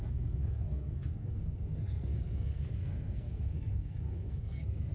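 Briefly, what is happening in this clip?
KTM Tebrau Shuttle train running at speed, heard from inside the carriage: a steady, loud low rumble from the train in motion.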